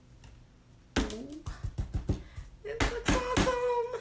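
A run of about ten quick taps and knocks on a plastic rinse-water container, from a paintbrush rapped against it, starting about a second in, the loudest three near the end. A held hum of voice sounds under the last second.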